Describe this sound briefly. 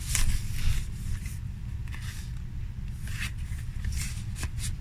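Paper handling: the pages of a handmade junk journal rustling and being turned, and a photo card being slid out of a paper pocket, heard as scattered soft rustles and taps over a steady low hum.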